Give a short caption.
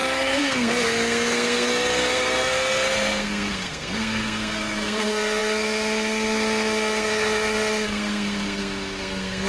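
Motorcycle engine heard from on board the bike.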